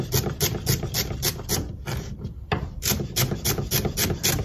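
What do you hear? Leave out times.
Chef's knife chopping a bundle of celery stalks on a plastic cutting board.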